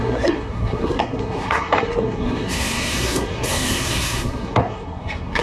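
Aerosol cooking spray hissing onto the plates of an open waffle iron in two short bursts, about three seconds in. A few sharp clicks and knocks come before and after, the loudest near the end.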